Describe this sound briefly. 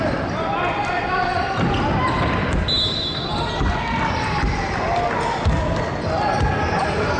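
A basketball bouncing at irregular intervals on a hardwood gym floor, under continuous overlapping voices of players and spectators in a large hall.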